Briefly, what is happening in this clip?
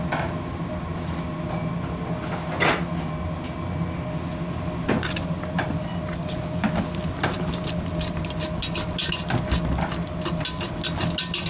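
Stainless steel bowls, sieve and utensils clinking and tapping against each other over a steady kitchen machinery hum.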